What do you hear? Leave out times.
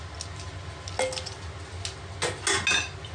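A spatula scrapes thick cake batter from a stainless steel mixing bowl into a round cake pan over a steady low hum.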